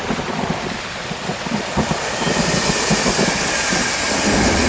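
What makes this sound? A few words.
rain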